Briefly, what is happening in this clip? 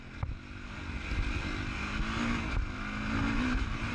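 2015 Sherco 450 SEF-R's single-cylinder four-stroke engine running under varying throttle, its pitch rising and falling, over a heavy low rumble of wind on the camera microphone.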